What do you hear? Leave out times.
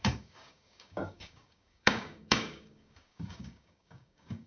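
Hand woodworking on a wooden table frame.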